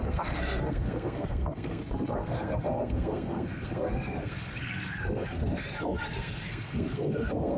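Motorcycle engine running while riding in road traffic, with a dense, uneven low rumble of engine, tyre and wind noise.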